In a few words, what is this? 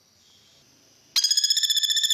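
woodpecker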